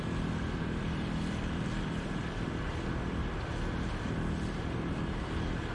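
Heavy diesel machinery running steadily: the Mack truck and the snowblower loading snow in front of it. A low drone with a faint, thin high whine above it.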